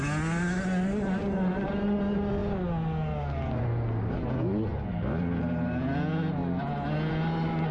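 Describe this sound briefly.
Dirt bike engine heard from on board, revving up and down as the rider accelerates and backs off the throttle.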